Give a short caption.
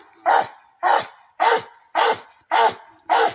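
Hog-hunting bay dog baying at penned hogs.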